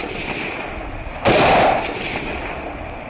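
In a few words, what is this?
rifle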